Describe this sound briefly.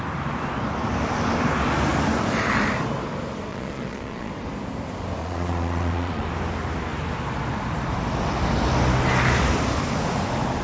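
Road traffic: cars passing one after another over a steady background of traffic noise.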